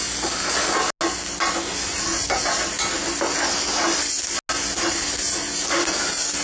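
Chopped shallots sizzling in a hot sauté pan while a spoon stirs and scrapes them across the pan bottom, lifting the leftover fat and browned bits from the seared venison. Light steady sizzle with repeated short scrapes.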